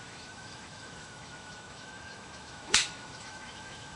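A 5-iron striking a golf ball on a short half swing for a low punch shot: a single sharp click about three seconds in.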